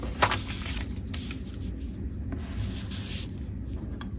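Magazine paper cutouts rustling and rubbing as they are handled, with scattered sharp clicks, the loudest about half a second in.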